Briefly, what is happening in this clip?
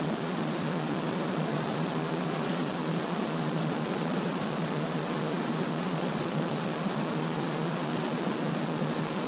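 A steady, even hiss.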